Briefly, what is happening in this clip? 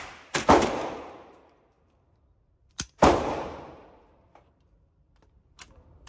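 Gunfire from an AR-15 converted to fire .22 LR with a drop-in conversion kit.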